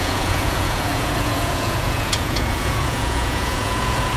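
Dump truck's diesel engine running steadily with a low rumble, with two short sharp clicks about halfway through.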